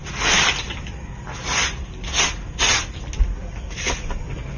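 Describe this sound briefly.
Broom sweeping a packed dirt floor: about six short swishes, irregularly spaced.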